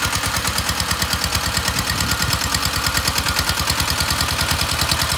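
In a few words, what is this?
tractor engine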